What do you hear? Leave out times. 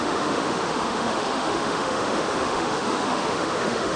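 Brook water rushing and cascading over rocks: a steady, even rush of whitewater.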